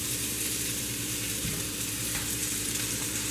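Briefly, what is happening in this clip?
Halved yellow onions sizzling face down in hot olive oil in a pan, a steady frying hiss as their cut faces begin to sear.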